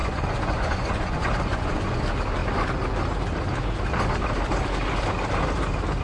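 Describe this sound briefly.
Motorcycle engines running steadily with road noise, loud and unbroken.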